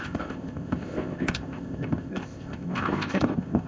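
Steady low rumble of a running vehicle heard from inside the cabin, with scattered sharp taps and knocks throughout.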